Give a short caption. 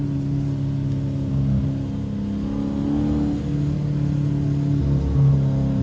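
Dodge Challenger R/T's 5.7-litre HEMI V8 cruising steadily at low speed, heard from inside the cabin as a low, even engine drone with small throttle changes, over tyre noise on a wet road.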